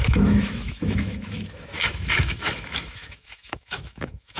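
A wooden stick knocking and poking at burning wood coals in the steel firebox of an offset smoker, breaking them up: a run of short, irregular knocks and taps, bunched together about two to four seconds in.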